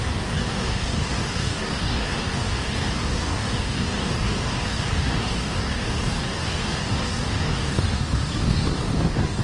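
Kaveri waterfall in heavy flood: a steady rush of falling water, growing a little more uneven in the last two seconds.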